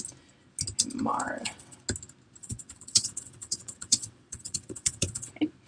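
Typing on a computer keyboard: faint, irregular key clicks as a short line of text is entered.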